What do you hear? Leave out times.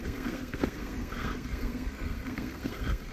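Full-suspension mountain bike (2021 Giant Trance X 29 3) riding down a rocky dirt trail: tyres rolling over dirt and rock under a steady hum, with repeated knocks and rattles from the bike as it hits rocks and roots.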